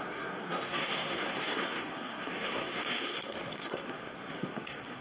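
Irregular rustling and crinkling of a plastic-wrapped package being handled, with scattered light clicks and a sharper tick near the end.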